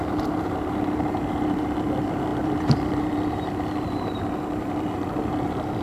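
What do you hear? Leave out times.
A boat engine running steadily at a constant pitch.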